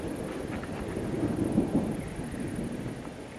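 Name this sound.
thunder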